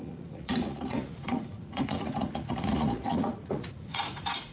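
Irregular metallic clicks and knocks from a Taig micro mill's column being seated on its mounting shaft, as its 22 mm hold-down nut is spun on and snugged by hand. A quicker run of lighter, brighter clicks comes near the end.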